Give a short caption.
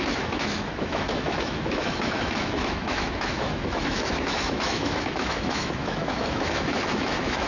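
Freight train wagons, covered hoppers and container cars, rolling steadily past, their wheels making a continuous run of clickety-clack over the rail joints.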